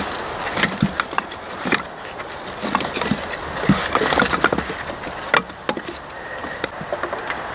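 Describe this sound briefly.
Cut wooden branches knocking and clattering against each other as they are handled and stacked by hand, in a string of irregular sharp wooden knocks.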